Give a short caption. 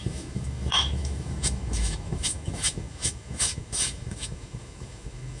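Silicone pastry brush dabbing margarine and brushing it onto freshly baked buns.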